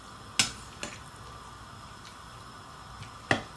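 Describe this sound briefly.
Metal slotted turner knocking against a stainless-steel pot while stirring vegetables in water.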